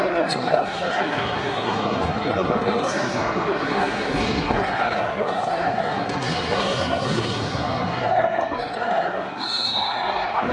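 Basketball bouncing on an indoor court amid the crowd's voices and shouts echoing in a large gym. A short, high referee's whistle sounds about nine seconds in.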